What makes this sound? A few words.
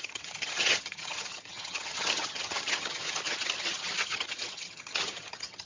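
plastic bag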